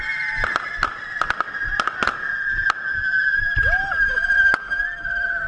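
Correfoc fireworks: spark fountains spraying with a steady high whistle that slowly sinks in pitch, and about a dozen sharp firecracker cracks going off at irregular intervals.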